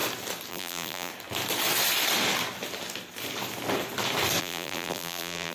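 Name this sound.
plastic bag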